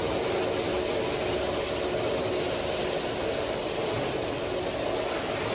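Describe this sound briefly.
Paper jumbo-roll slitter rewinder running at speed: a steady, loud rushing whir of rollers and paper web winding onto the rewind shafts, with faint steady hums underneath.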